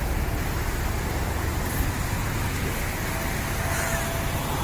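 Steady low rumble of a running vehicle engine, with a thin steady tone joining about three seconds in.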